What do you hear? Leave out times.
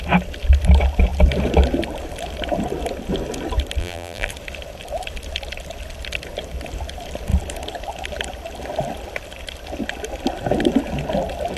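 Muffled water sloshing and churning as picked up by a camera underwater.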